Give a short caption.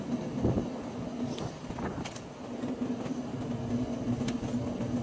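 Trane rooftop unit's condenser fan running on its newly replaced motor: a steady motor hum over the rush of air through the fan, with a few light ticks.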